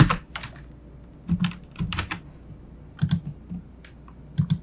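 Computer keyboard being typed on, short keystrokes coming in irregular runs.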